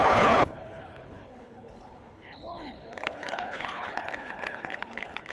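Loud crowd noise in a basketball gym that cuts off abruptly about half a second in. Then, after a quieter stretch, the sounds of play on the court: sneakers squeaking on the hardwood and a basketball bouncing, with many sharp knocks over the last few seconds.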